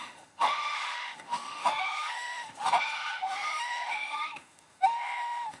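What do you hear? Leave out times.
Several white domestic geese honking loudly and repeatedly, one harsh call after another with only short gaps, with a few sharp clicks among the calls.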